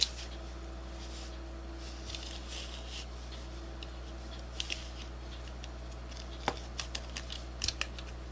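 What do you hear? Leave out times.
Scattered small clicks and taps from the plastic and sheet-metal parts of a slim DVD drive being pressed and fitted together by hand.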